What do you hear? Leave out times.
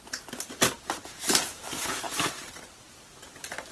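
Scissors snipping and packing tape being cut and torn open on a parcel.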